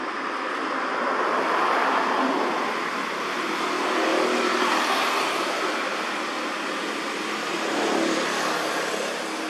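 Motor vehicle engine noise running nearby, swelling louder and easing off a few times.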